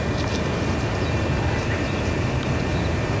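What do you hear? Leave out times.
Outdoor ambience on an early-1990s Video 8 camcorder's built-in microphone.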